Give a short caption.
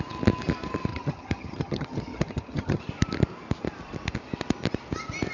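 Fingertips and nails tapping and scratching on tree bark, close-miked at the trunk.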